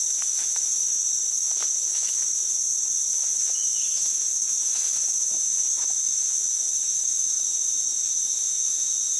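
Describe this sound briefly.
Steady high-pitched chorus of forest insects, holding an even level throughout.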